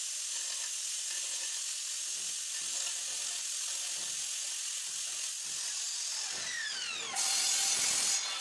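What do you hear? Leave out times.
Corded electric drill with a red core bit grinding through a ceramic tile: a steady, high-pitched grinding whine.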